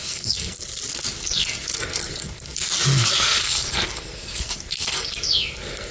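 Hands scraping soil and rustling banana leaves with soft crunching while uncovering buried fermented rice, with a louder rustle about three seconds in.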